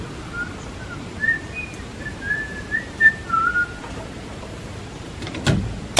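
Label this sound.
nail gun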